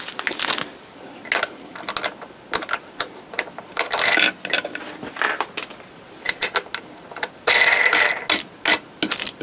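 Small metal wing nuts clicking and clinking as they are handled and set onto bolts in a wooden feeder lid, with a couple of short rustling bursts in between.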